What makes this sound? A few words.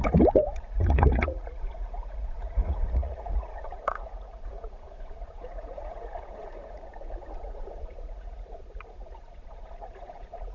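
water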